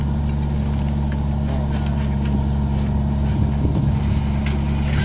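Compact tracked excavator's diesel engine running at a steady drone while its bucket drags and pushes loose soil, with scattered light clicks and clatters of earth and stones.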